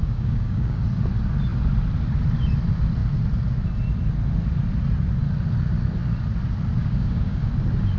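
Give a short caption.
Steady low rumble of riding a Honda Scoopy 110 scooter in slow traffic: its single-cylinder engine running, mixed with wind noise on the helmet-mounted camera.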